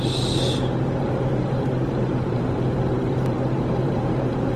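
A steady machine hum with a strong low drone, and a short hiss about a quarter of a second in.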